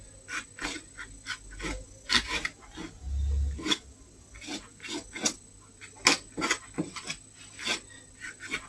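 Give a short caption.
Paintbrush dabbing and scrubbing on fine-grained watercolour paper in short, irregular strokes.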